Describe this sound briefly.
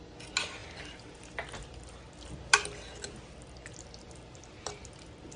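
A utensil stirring saucy palmini noodles in a glass baking dish, with wet stirring noise and a few sharp clinks of the utensil against the glass.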